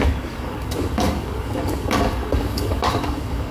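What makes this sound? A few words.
ratchet wrench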